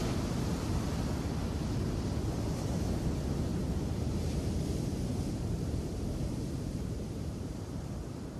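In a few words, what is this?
wind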